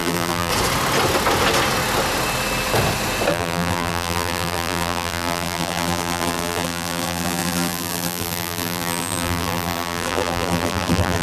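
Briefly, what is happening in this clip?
Iveco side-loader garbage truck running at the kerb while its automated arm lifts and tips wheelie bins, with scattered clanks and knocks.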